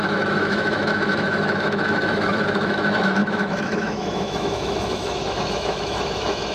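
Drill press running, its twist bit cutting a hole through a steel plate. A steady high-pitched tone rides over the motor and cutting noise for roughly the first half, then fades out.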